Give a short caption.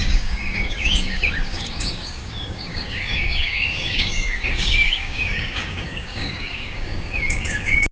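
A dense chorus of many migratory birds chirping together over a low rumble.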